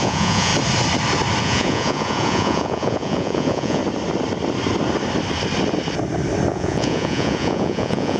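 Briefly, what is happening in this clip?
Large jet aircraft engines running on the airfield.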